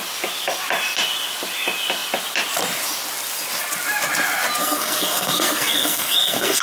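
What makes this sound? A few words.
rooster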